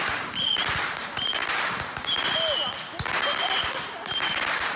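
Aerial fireworks firing a rapid string of shots, roughly one every half second to second. Each launch is a sharp pop followed by a fizzing hiss and a short high whistle as the shot climbs.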